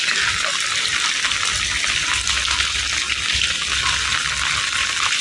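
Heavy rain falling on wet pavement, a steady hiss.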